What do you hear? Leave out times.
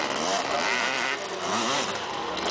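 Dirt bike engine revving, its pitch rising and falling again and again with the throttle.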